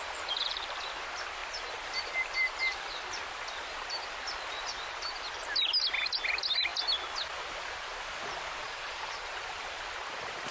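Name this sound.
birds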